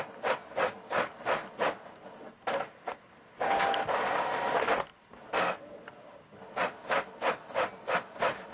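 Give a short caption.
Epson EcoTank ET-M2140 monochrome inkjet printer running a two-sided (duplex) print job.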